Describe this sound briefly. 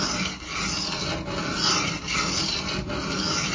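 A CTS-204P steel knife blade scrubbed back and forth on a wet Shapton Pro 120-grit sharpening stone: a steady rasping, stroke after stroke.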